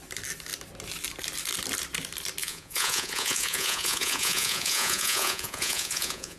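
Plastic wrapper of a Mosaic basketball trading card pack crinkling and tearing as it is ripped open and peeled off the cards by hand, getting louder about halfway through.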